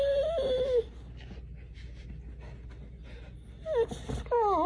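A dog making wavering, whining moans: one lasting about a second at the start, and a longer one beginning near the end.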